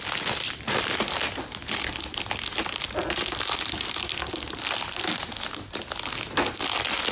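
Cardboard LEGO City set box being slit and opened by hand: irregular crinkling, scraping and crackling of cardboard and its seals, with small tearing sounds.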